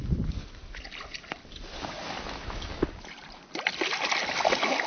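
Water splashing and sloshing close by in irregular bursts. A low wind rumble on the microphone runs for the first three seconds and then stops abruptly.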